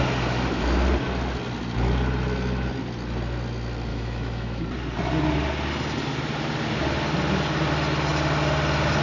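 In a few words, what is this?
tractor engine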